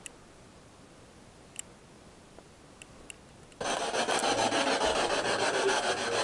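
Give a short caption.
A faint room with a few small ticks.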